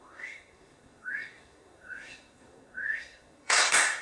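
Four short rising whistled notes, about a second apart, followed near the end by a sharp double slap.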